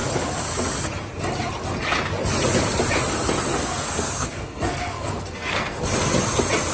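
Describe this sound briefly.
Automatic power-cord assembly machine running.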